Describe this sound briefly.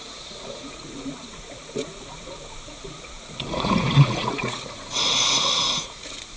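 Scuba breathing through a demand regulator underwater.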